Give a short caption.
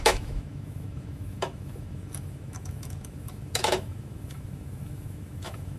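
Scattered metallic clicks and clinks of a spark plug wrench and spark plugs being handled as the plugs are taken out of an outboard motor.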